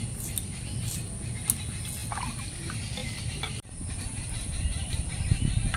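Hard-boiled eggs being peeled by hand over a bowl of water: faint, scattered small crackles and taps of eggshell coming away, over a steady low outdoor rumble.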